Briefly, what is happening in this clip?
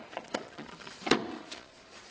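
A plastic coolant expansion tank is handled and pushed into its mount in a car's engine bay: irregular hard-plastic knocks, clunks and rubbing.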